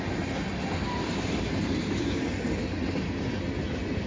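Covered hopper cars of a long freight train rolling past: a steady, loud noise of steel wheels running on the rails.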